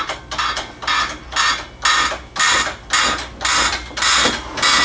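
Manual Hoyer patient lift's hydraulic pump handle being worked, a rasping stroke about twice a second as the sling is raised.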